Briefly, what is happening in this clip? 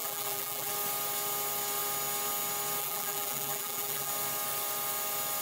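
Simoniz 1800 PSI electric pressure washer running steadily. Its motor and pump give a constant hum with several fixed tones, under the even hiss of the high-pressure spray striking concrete.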